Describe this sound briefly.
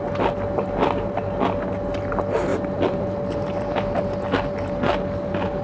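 Close-miked chewing of a mouthful of sea grapes and spicy oyster salad: a run of irregular wet clicks and crunches.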